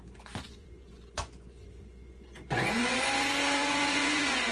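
Electric blender switched on a little past halfway: the motor spins up quickly to a steady pitch with a rushing whir, then winds down near the end. A few sharp clicks come before it.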